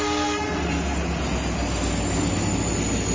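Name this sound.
train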